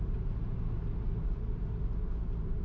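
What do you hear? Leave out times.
Nissan NV200's 1.5 dCi four-cylinder diesel running steadily on the road with a constant low rumble.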